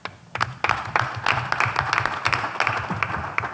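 Applause from a small group of people: separate hand claps, heard distinctly, starting about half a second in.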